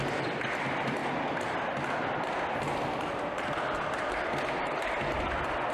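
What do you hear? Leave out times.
Steady background noise of an indoor volleyball hall between rallies, with faint distant voices.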